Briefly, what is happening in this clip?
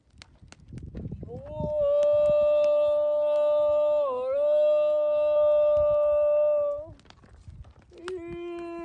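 A man's voice intoning long, held ceremonial calls.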